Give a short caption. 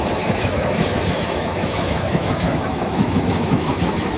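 Passenger train running at speed: a steady rumble and clatter of coach wheels on the rails.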